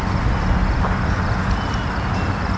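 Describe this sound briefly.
Car engine running at low speed with steady road and cabin rumble from inside the car as it creeps through a toll lane.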